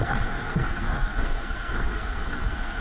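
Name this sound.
stream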